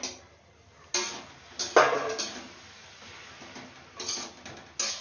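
Metal spatula stirring greens in a metal kadhai, knocking and scraping against the pan in a few sharp clanks; the loudest is about two seconds in.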